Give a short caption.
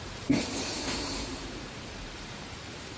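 Plastic model-kit sprues being handled.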